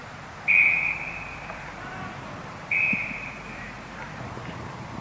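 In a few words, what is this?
whistle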